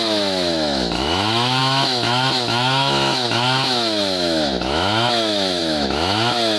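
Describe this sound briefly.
Stihl 070 two-stroke chainsaw running loud while cutting through yakal hardwood.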